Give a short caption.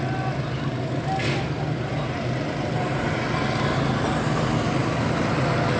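Go-kart engines running as several karts drive around the track, a steady engine drone throughout.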